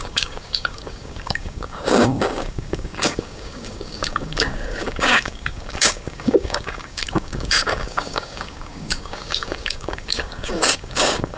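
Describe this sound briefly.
Close-up mouth sounds of a person eating mutton curry and rice by hand: chewing with many sharp clicks and smacks.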